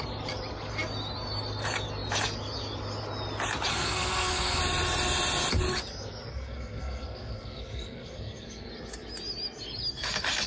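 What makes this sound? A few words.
cordless drill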